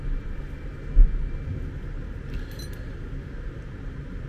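Handling noise at a workbench: a low, steady rumble with one sharp thump about a second in and a faint click a little later, as multimeter test leads and a cable connector are picked up and moved over a rubber mat.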